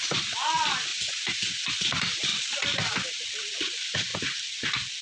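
Wooden planks being pressed and lashed onto a plank boat hull: dense irregular knocking, scraping and crackling of timber and rope, with one short rising-and-falling squeak about half a second in.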